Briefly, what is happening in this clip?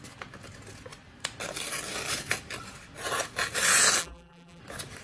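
Sheet of paper being sliced by the curved gutting blade of a Victorinox RangerGrip 57 Hunter pocket knife, with paper rustling as it is handled.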